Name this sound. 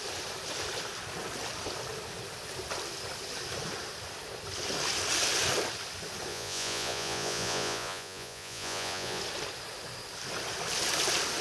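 waves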